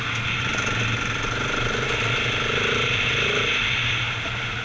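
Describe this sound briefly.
Husqvarna 701 Enduro's single-cylinder four-stroke engine running steadily as the motorcycle rides along a gravel track, with an even rush of noise and small rises and falls in engine speed.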